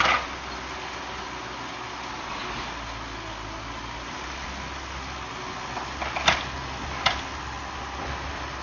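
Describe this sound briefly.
Intermittent sharp scrapes and crunches of shovels digging into dirt and gravel, over the steady low running of a mini excavator's diesel engine.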